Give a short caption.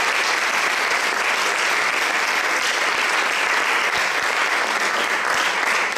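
Audience applauding, a dense, steady clapping that fills the hall, joined by the panellists on stage.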